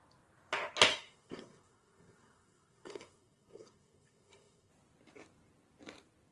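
A crisp pickled cucumber bitten with a loud crunch about half a second in, then chewed, a crunch every two-thirds of a second or so, growing fainter.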